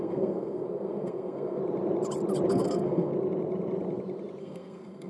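Steady road and engine noise inside a moving car's cabin, with a few faint clicks about two seconds in.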